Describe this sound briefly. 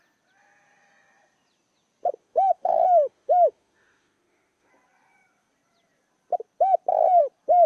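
Spotted dove cooing.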